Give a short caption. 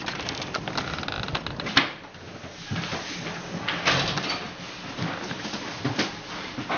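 A door being opened, with irregular knocks and scuffs of people moving through the doorway.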